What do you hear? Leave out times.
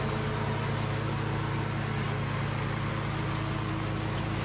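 Bad Boy ZT Elite zero-turn mower's engine running steadily at mowing speed, with its cutting deck working the grass. The sound is loud and even throughout.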